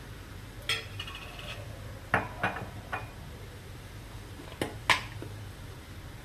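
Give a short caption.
Metal spoon clinking and tapping against steel kitchen utensils while spice is spooned out.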